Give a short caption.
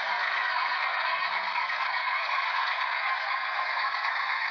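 Model train rolling slowly past on the track.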